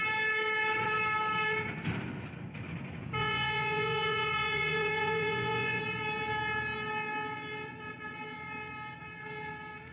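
Vehicle horn held in two long blasts on one steady pitch: the first cuts off about one and a half seconds in, and the second starts about a second and a half later and slowly fades away.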